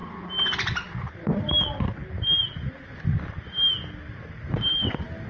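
Budgerigars in a wire cage giving short, high chirps, about six of them at roughly one-second intervals, with a few sharp knocks in between.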